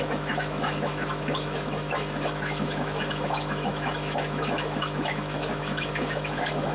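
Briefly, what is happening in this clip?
Aquarium water bubbling and trickling as air bubbles rise through the tanks, with many small irregular plinks over a steady low hum.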